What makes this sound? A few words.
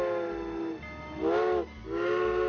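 train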